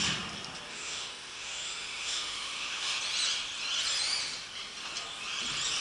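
Brushless electric motor of a Yokomo SO 1.0 modified-class RC buggy whining as it drives the track, rising and falling in pitch about once a second as the car accelerates and brakes, over a steady hiss of drivetrain and tyres. Low thuds come just after the start and again near the end.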